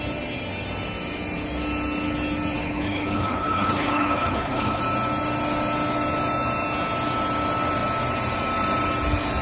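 Full-automatic cardboard baler and its inclined feed conveyor running: a steady mechanical hum with a faint whine, and a single light knock near the end.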